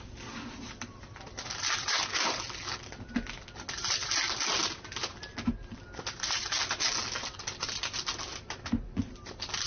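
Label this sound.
card pack wrapper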